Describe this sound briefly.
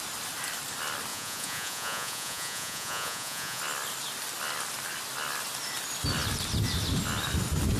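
Steady rain falling on forest foliage, with short bird calls repeated throughout.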